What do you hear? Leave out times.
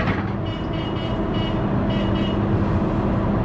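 Engine of a heavy scrap-loading machine running steadily.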